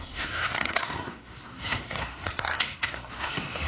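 Paper rustling and handling as a page of a paperback book is turned by hand, with a few short swishes and small taps.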